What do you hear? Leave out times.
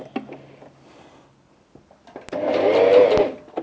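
Bernette 05 Academy sewing machine on its high-speed setting, stitching a straight stitch through cotton.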